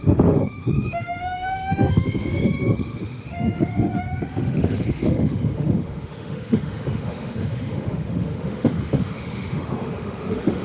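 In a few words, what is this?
train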